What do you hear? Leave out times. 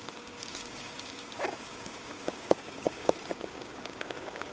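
An American Bully dog chewing and gnawing on a chew, its teeth scraping and clicking at irregular moments.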